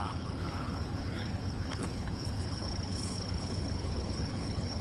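Crickets chirring in one steady, high-pitched trill over a low continuous rumble, with a faint click about two seconds in.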